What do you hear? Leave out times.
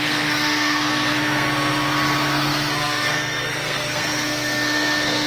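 Handheld electric disc sander running steadily against a wooden door panel: a continuous motor whine over a rasp of sanding.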